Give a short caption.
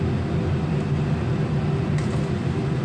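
Steady hum of a fan motor, with a few light clicks and scrapes of a spatula stirring fried rice in a wok.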